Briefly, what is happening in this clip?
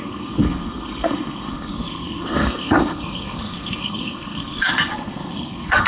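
Scattered sharp knocks and clatters of camp gear being handled in a plastic cooler.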